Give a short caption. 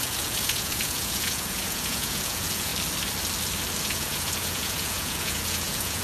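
Heavy rain falling steadily: an even hiss with scattered ticks of drops striking.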